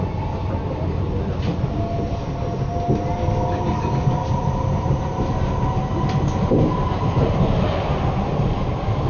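Kawasaki–CRRC Sifang C151A metro train running between stations, heard from inside the carriage: a steady rumble of wheels on rail with a faint whine. Occasional clicks sound over it, the loudest about six and a half seconds in.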